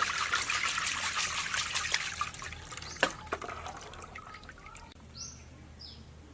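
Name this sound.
water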